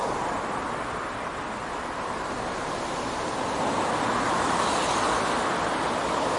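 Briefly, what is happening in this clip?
Wind rushing over the microphone of a roof-mounted 360 camera, with the road noise of the moving MPV beneath it, growing louder as the car picks up speed.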